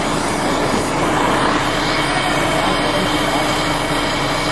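Steady hum and hiss of TIG welding equipment at work on a truck's metal fuel tank, with a faint steady tone and no sharp knocks.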